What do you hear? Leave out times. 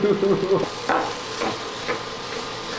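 Sauce-coated rice sizzling as it fries in a nonstick pan.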